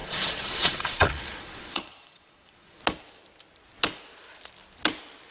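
Hatchet chopping into a stick of wood held against a log to split it: four sharp strikes about a second apart, after a duller knock.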